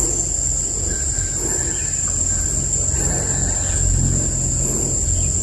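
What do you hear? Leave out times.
Insects chirring in a steady, unbroken high-pitched drone over a low rumble of wind.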